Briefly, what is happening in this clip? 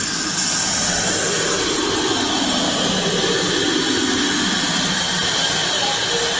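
Suction pickup of a candy vending machine running: a steady loud rushing hiss with a thin high whine, as the vacuum head lifts a wrapped lollipop and carries it to the prize chute.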